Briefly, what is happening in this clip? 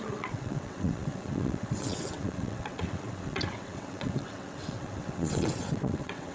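Eating sounds: a metal spoon clinking and scraping against a glass bowl of instant chicken rice porridge.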